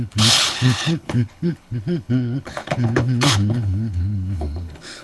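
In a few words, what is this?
voice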